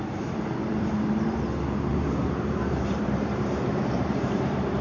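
A heavy engine rumbling out of sight, its low hum growing slightly louder, with a faint high pulsing about twice a second over it.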